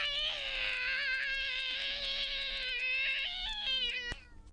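A long, high-pitched wavering wail with a slight warble, held for about four seconds and cutting off sharply near the end. It is the sound set for the boys to copy.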